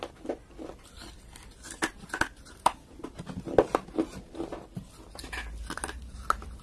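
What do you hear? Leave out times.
Hard baked clay being bitten and chewed close to the microphone: a long run of sharp, dry crunches and cracks.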